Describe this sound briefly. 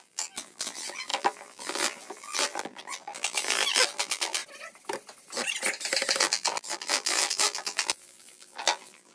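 A steel hammer tapping the joints of a glued wooden frame in quick, irregular knocks.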